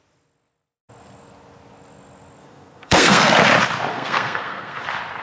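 A single rifle shot from a DRD Tactical M762 takedown rifle, fired about two and a half seconds in: a sharp crack followed by an echo that dies away over about two seconds.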